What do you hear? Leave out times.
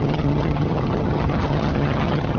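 Heavy wind rush over the microphone of a motorcycle riding at highway speed, with the bike's engine running steadily underneath as a faint hum whose pitch drifts slowly.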